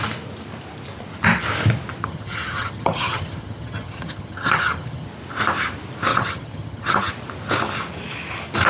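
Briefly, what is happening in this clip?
Kitchen knives chopping on wooden cutting boards as fresh cucumber is diced small and boiled sausage is sliced.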